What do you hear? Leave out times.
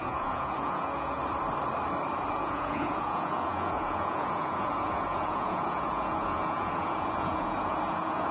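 Electric hand blender running steadily in a cup, puréeing mango pieces with water and sugar, with a steady motor whine.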